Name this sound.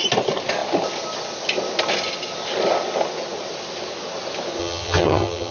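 bird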